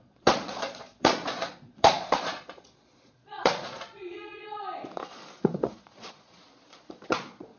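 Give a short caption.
A hammer pounding the metal casing of a broken DVD player.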